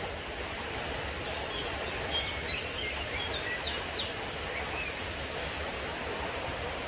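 Woodland ambience: birds chirping in short high notes, mostly between about two and four and a half seconds in, over a steady rushing background noise with a low rumble.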